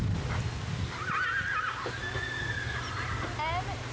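A horse whinnies once, about a second in: a wavering call lasting about a second.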